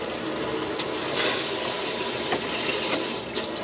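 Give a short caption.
Kitchen tap running steadily into the sink, a constant hiss of water, with a few sharp clicks scattered through it.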